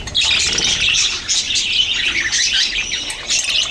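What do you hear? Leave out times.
A flock of caged budgerigars chattering and warbling continuously: many overlapping fast chirps and twitters with no break.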